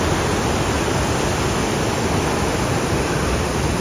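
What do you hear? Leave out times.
Waterfall with plentiful white water pouring over a rock ledge into a pool, a loud, steady rush of falling water.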